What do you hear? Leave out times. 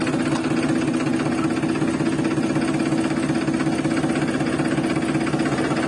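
A motor running steadily with an even, low hum.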